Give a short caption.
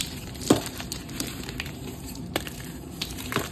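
Hands crumbling and squeezing black dyed gym chalk reforms into loose dusty powder.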